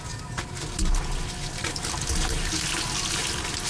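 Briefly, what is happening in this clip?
Wet gym chalk being crushed and squeezed by gloved hands in a bowl of water: crumbling, squelching and splashing, with sharp cracks as pieces break off.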